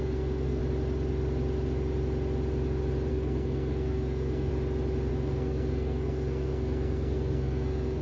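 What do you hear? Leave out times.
A steady, unchanging low hum with a few held tones, like a motor or machine drone.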